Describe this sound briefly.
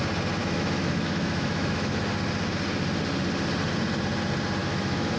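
Ferryboat's diesel engines running steadily underway, an even low hum with no change in pitch, over the rush of the churning wake.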